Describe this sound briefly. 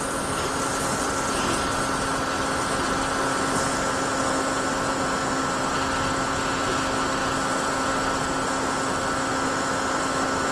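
Sky Cruiser 2400 radio-controlled model plane's motor and propeller running steadily in flight, as heard from the onboard camera, over a steady rushing noise.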